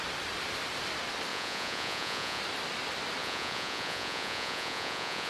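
Steady rushing roar of a 70-foot waterfall, water pouring down a rock face, cutting off suddenly near the end.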